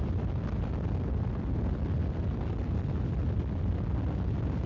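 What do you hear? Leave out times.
Loud, steady rush of wind and road noise from a car moving at highway speed, with wind rumbling on the microphone.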